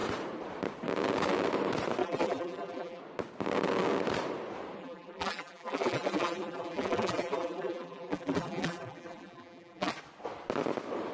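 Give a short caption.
Fireworks display: many sharp bangs of launching and bursting shells.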